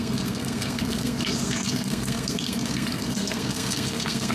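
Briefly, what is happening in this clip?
Satsuma-age patties of fish paste and octopus deep-frying in hot oil in a wok.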